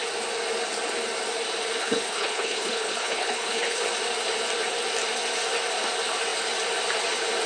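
Steady room noise with a faint hum, and one light knock a little over one and a half seconds in as a ceramic mug is set down on a desk, followed by a few faint ticks as book pages are handled.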